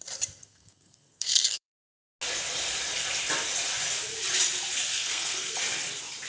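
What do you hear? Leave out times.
A metal utensil scraping and knocking on a stone mortar as oily chilli sambal is scooped out, in irregular sharp scrapes and clinks.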